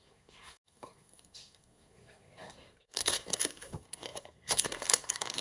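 Parchment paper lining a baking pan crinkling and rustling as dough rolls are set in and pushed into place, starting about two and a half seconds in after a quiet stretch with a few faint taps.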